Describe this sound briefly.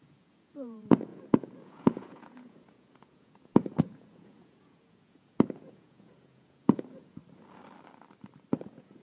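Fireworks going off in an irregular series of sharp bangs, sometimes several in quick succession.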